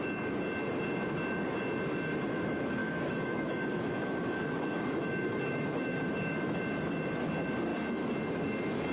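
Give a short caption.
Freight train cars rolling past, a steady loud rumble of wheels on rail with clickety-clack, and a few thin steady high-pitched tones over it.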